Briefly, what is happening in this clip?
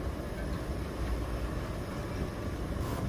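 Bucket wheel excavator and its belt conveyor running: a steady, heavy mechanical rumble with a rattling clatter.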